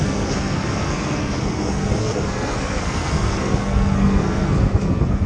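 Wind buffeting a helmet-mounted camera's microphone while riding along a city street, over traffic noise and a steady engine hum that fades near the end.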